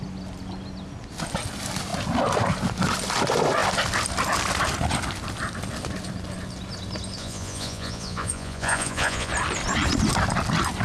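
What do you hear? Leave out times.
Dogs, a soft-coated wheaten terrier among them, out in the grass.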